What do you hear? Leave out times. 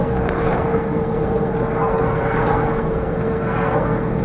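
Mercedes-Benz Conecto city bus driving, heard from the driver's cab: engine and road noise with a steady whine.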